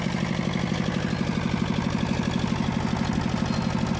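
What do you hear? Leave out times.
Two-cylinder diesel generator engine running steadily, with a rapid, even firing beat.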